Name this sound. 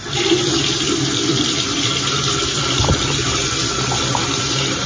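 water tap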